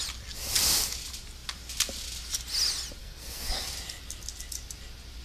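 Scattered small clicks and a few brief rustles over a low steady hum.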